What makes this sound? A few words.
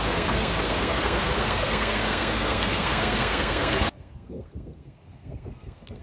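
rain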